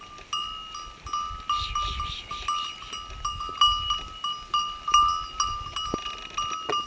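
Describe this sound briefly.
Bells worn by a flock of sheep clinking continuously as the animals move through scrub, with rustling from the flock.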